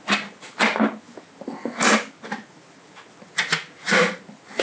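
Hard plastic pipe fittings knocking and clicking as an elbow is pushed onto a longer section of pipe: a series of short, sharp knocks, the sharpest about two seconds in.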